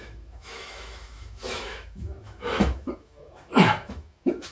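A man breathing hard from exertion during Navy SEAL burpees, with a few sharp, grunted exhales in the second half.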